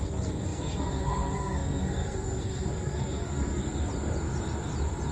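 Open-air ambience: a steady low rumble under short runs of quick, high chirps that drop in pitch, several a second, with a faint brief whistle about half a second in.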